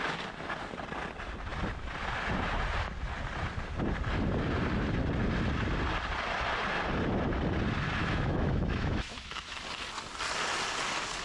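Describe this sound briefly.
Wind rushing over the microphone during a ski run, with the hiss and scrape of skis on hard, icy snow.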